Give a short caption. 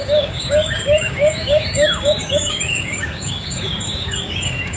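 Birds calling.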